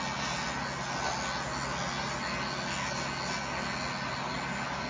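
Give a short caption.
Electric animal clippers running with a steady hum while they shear wool from a German angora rabbit's hind leg and belly.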